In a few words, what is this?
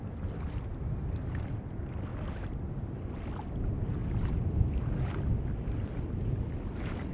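ocean waves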